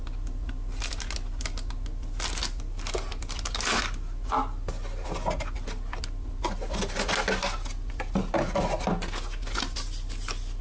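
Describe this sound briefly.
Clear plastic packaging crinkling and rustling as it is handled and pulled apart.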